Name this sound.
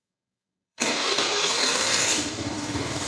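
scooter engine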